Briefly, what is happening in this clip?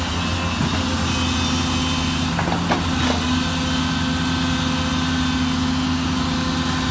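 Sunward SWE210ELR long-reach excavator's diesel engine running steadily under load as it digs mud.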